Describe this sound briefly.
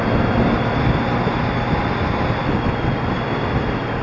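Honda Gold Wing motorcycle engine under way, its note rising several times as it accelerates and dropping back in between, with wind rush over the bike growing louder at speed.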